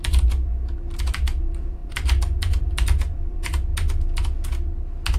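Typing on a computer keyboard: about twenty irregularly spaced keystroke clicks as a login password is entered, over a low steady hum.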